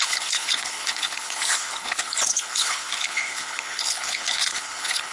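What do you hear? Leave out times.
Irregular clicks, taps and a few short high squeaks of hands and tools pulling apart a 12 V switch panel and its wiring inside a ute canopy.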